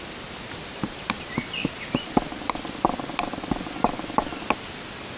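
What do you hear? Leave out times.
Stone pestle pounding black peppercorns in a stone mortar.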